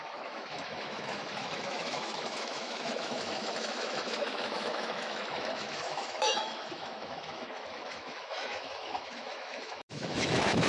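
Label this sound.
background noise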